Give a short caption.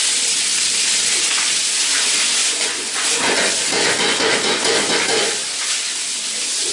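Water from a garden hose spraying onto the wet concrete floor of a pigsty, a steady hiss and splatter.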